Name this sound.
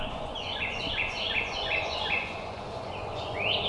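turkey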